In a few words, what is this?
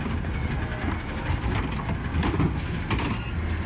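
garbage truck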